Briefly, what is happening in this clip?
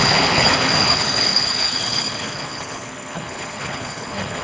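Passenger coaches of an arriving express train rolling along the platform, braking, with several high steady squeals from the wheels.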